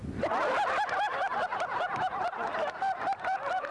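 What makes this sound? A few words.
golf shot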